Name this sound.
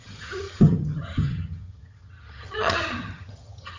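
thud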